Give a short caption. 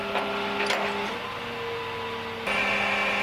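A large vehicle's engine idling steadily, a hum with a clear pitch.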